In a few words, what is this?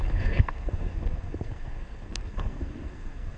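river water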